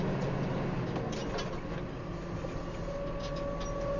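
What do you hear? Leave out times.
Case Maxxum 150 tractor engine running steadily under ploughing, heard from inside the cab.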